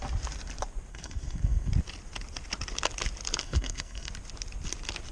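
Plastic wrap crinkling and crackling as it is pulled off a set of new disc brake pads, with scattered sharp clicks as the pads are handled.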